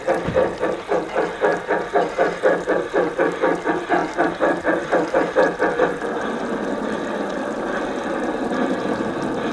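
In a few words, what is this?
model train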